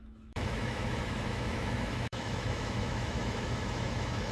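A loud, steady mechanical rushing noise with a low hum in it. It starts and stops abruptly, with a brief break about two seconds in.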